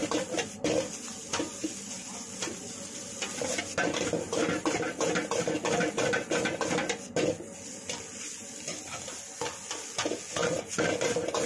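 Steel ladle scraping and clanking against an iron wok as egg fried rice is stirred and tossed, a quick run of strokes over a steady frying hiss.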